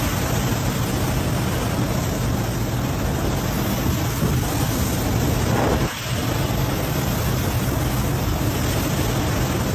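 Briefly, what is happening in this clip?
Steady rushing of churning sea water and spray against a ship's hull, with wind on the microphone and a low machinery drone underneath, as the anchor is heaved up.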